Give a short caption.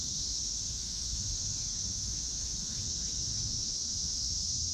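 Chorus of periodical cicadas.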